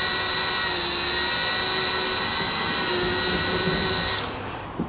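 DeWalt cordless drill running steadily with a high whine as a 9/64 bit bores into a car's plastic front bumper, stopping about four and a half seconds in.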